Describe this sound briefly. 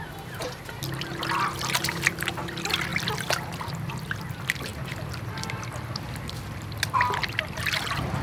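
Water splashing and dripping in a metal bowl as raw pig intestines are washed by hand, with chickens clucking now and then in the background.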